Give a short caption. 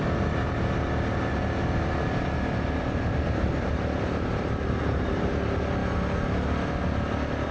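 ATV engine running steadily at cruising speed, its pitch holding nearly level throughout.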